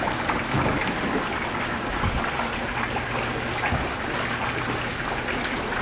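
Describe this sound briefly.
Water leaking through the ceiling and falling in a steady patter, like rain indoors.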